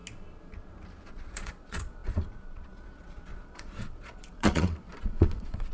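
Cardboard trading-card box being handled on a tabletop: scattered taps, knocks and scrapes as it is lifted, turned and set down. The sounds are busier and louder in the second half.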